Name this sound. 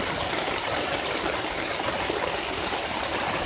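rain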